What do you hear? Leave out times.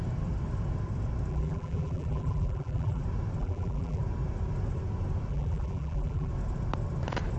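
Cessna 172's engine idling with the throttle pulled back during the landing rollout, a steady low rumble as heard through the cockpit audio.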